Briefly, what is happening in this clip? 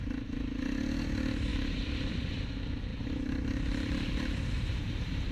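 Honda TRX400EX quad's single-cylinder four-stroke engine running while being ridden, the throttle repeatedly opening and easing off.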